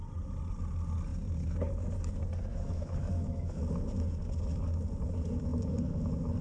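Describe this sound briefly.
Wind buffeting a bike-mounted action camera's microphone as a cyclocross bike is ridden along a wet, slushy course, a steady low roar mixed with the bike's rolling noise.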